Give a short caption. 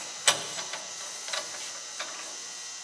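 Metal clicks and clinks as the hex nut, top plate and union nut are worked loose and lifted off the grinder's fixture by hand.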